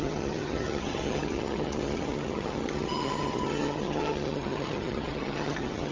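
Steady rumble of a moving car heard from inside its cabin: engine and tyre noise on the road. Faint brief tones come in from outside about two and a half to three and a half seconds in.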